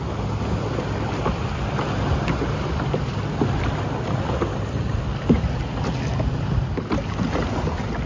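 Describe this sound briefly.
Water lapping and splashing around a plastic sit-on-top kayak as it is paddled, over a steady low rumble of wind on the microphone.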